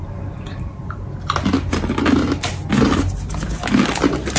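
Crisp crunching of rolled black-pepper tortilla chips (Taqueritos) being bitten and chewed, starting about one and a half seconds in.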